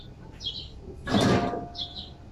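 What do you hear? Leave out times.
Small birds chirping in quick, short, high notes.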